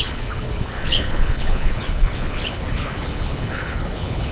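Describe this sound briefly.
Wild birds chirping and calling.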